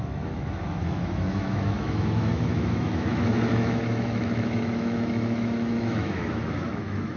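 A full line of motocross dirt bikes running together at the start, many engines revving at once and held up at high revs, easing off near the end.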